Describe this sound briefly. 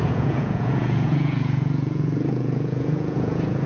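A motor vehicle engine runs steadily and loudly.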